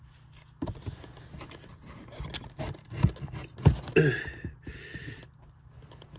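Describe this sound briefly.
Scissors cutting and tearing through packing tape on a small cardboard box: scattered clicks, snips, scrapes and rustles.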